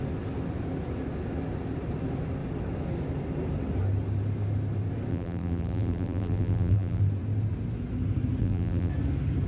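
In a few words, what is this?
vehicle interior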